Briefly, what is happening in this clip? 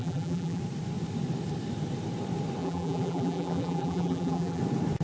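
Lockheed SR-71 Blackbird's Pratt & Whitney J58 jet engines running as it taxis: a steady low rumble with a constant whine above it, slowly growing louder.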